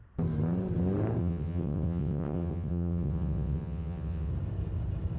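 Rally car engine being revved in short throttle blips, its pitch rising and falling twice, then running steadily. It starts suddenly about half a second in.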